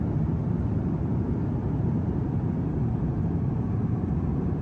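Steady, even low rumble of an Airbus A350-900 airliner in flight, heard inside the economy cabin.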